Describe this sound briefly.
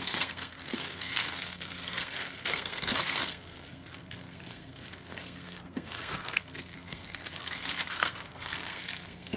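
Clear plastic protective film on a diamond painting canvas crinkling as hands rub and press it flat, in irregular rustling bursts. The canvas is being smoothed out of its creases.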